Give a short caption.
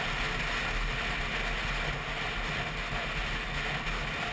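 Steady wind rush over a helmet-mounted action camera on a motorcycle at cruising speed, with the Yamaha WR125's single-cylinder engine running steadily underneath.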